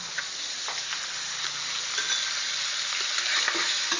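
Small pieces of pork sizzling in hot oil in a stainless steel pot, being browned before the vegetables go in; the sizzle grows louder, with light clicks of a metal spoon stirring against the pot.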